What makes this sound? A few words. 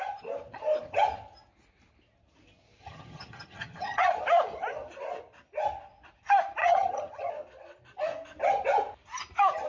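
dog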